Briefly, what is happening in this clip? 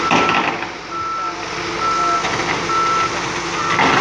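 Reverse alarm on a Case road roller beeping steadily in an even on-off rhythm as the roller backs down off a flatbed truck, over its diesel engine running.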